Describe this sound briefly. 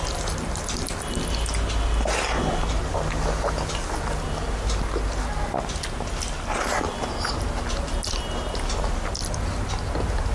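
Close-miked eating sounds of rice and curry eaten by hand: chewing and biting, wet squishing of fingers kneading rice into gravy, and many scattered short clicks, over a steady low hum.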